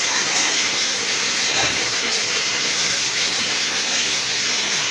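Steady rushing of running water: an even hiss that holds at one level without breaks.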